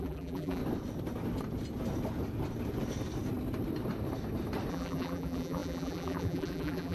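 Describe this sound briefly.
Marshall steam roller under way on the road: a loud, steady mechanical rumble and clatter from the engine, gearing and iron rolls.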